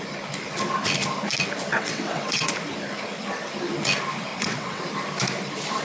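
Sharp clicks of a computer mouse and keyboard, about a dozen spaced irregularly, some in quick pairs like double-clicks.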